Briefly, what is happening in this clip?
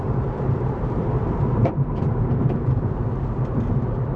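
Steady road noise heard from inside a moving car's cabin: engine and tyre rumble on wet pavement, with a few sharp clicks here and there.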